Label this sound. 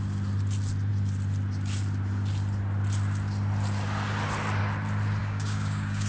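traffic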